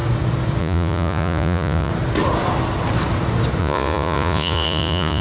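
Tennis ball struck by rackets in a rally on an indoor hard court: three sharp hits about a second and a half apart, the first about two seconds in, with fainter ball bounces between them, over a steady low hum.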